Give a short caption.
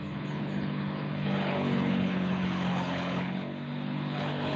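Electric motor salvaged from a water pump, driving a homemade banana-stem chopper, runs with a steady hum. Several times it gives a loud rasping burst as banana-stem sheaths are fed in and shredded.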